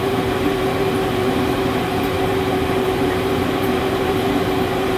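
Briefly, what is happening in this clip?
Pellet grill's combustion fan running steadily during start-up: an even whirring hum with one constant tone, unchanging throughout.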